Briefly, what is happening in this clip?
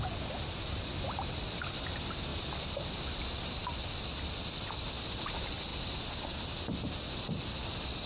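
A kayak drifting quietly with the paddle stilled, over a steady faint high insect hiss. There are a few light knocks against the hull.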